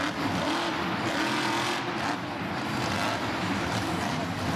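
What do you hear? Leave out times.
Monster truck's supercharged V8 engine revving hard, its pitch rising and falling again and again.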